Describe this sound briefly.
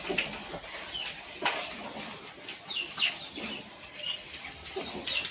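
Chicks peeping: many short, high, falling chirps scattered throughout.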